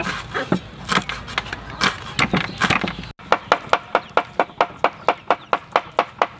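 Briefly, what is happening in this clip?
Meat cleaver chopping on a wooden cutting board.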